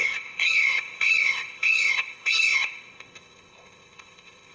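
A hawk calling five times in a row over about three seconds: loud, high calls, each rising quickly, holding, then dropping at the end. The calls stop about three seconds in.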